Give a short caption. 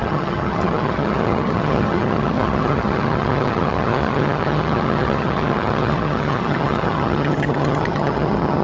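Steady road noise of a car cruising on an expressway: tyre roar and engine drone heard from inside the car, unchanging throughout.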